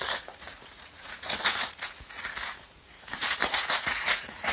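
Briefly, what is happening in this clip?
Italian Greyhound puppies at play, with soft rustling, crinkling and small clicks from the bedding and puppy pads as they move.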